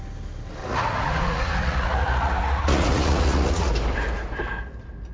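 Crash-test car impact: a loud rushing noise with a low rumble starts about half a second in, then a loud crash about two and a half seconds in that dies away over a couple of seconds. A high steady ringing tone comes in near the end.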